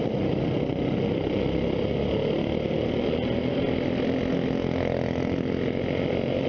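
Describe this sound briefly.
Dirt-track racing go-kart engine running hard under load, heard close up from a camera on the kart.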